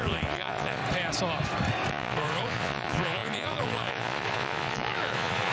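Football stadium crowd noise on a TV broadcast: many shouting voices with a few sharp thumps in the first seconds, settling into a steady roar as the play develops.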